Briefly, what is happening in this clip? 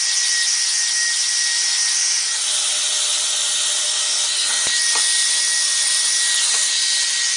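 One-step volumizing hot-air brush dryer running steadily: an even fan-and-airflow hiss with a thin steady whine.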